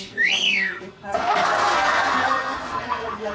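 A wolf whistle: a short rising whistle, then a second one that rises and falls. It is followed by a burst of snickering laughter lasting about two seconds.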